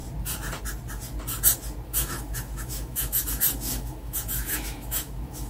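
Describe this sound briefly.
A Sharpie felt-tip marker writing in block capitals on paper: faint, short strokes of the tip across the sheet, one after another.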